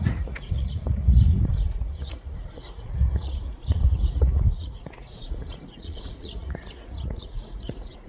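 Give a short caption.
Outdoor ambience: uneven gusts of wind rumbling on the microphone.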